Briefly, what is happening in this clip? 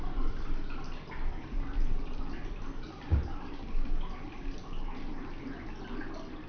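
Water running from the spout into a deep bathtub, a steady splashing hiss in a small tiled room.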